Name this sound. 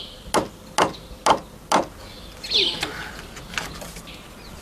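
hammer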